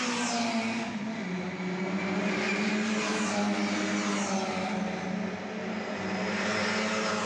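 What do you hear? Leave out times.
Historic racing cars passing one after another at race speed, engines working hard. Each engine note drops in pitch as its car goes by.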